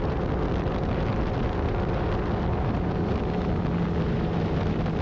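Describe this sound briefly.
Wind buffeting the microphone over a motorcycle engine running at speed, its pitch drifting up and down with the throttle.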